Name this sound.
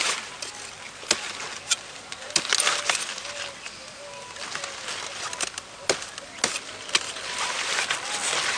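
broccoli plant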